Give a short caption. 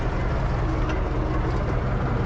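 Universal 650 tractor's four-cylinder diesel engine running steadily under way, heard from inside the cab as a strong, even low drone.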